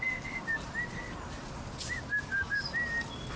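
A person whistling a tune: a run of short clear notes rising and falling in pitch, with a pause in the middle and then a few more notes. A steady low background rumble runs underneath.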